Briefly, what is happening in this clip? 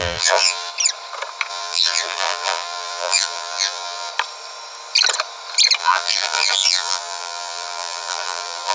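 Fast-forwarded sound of hands handling a small projector and its cables, heard as irregular short high-pitched squeaks and clicks.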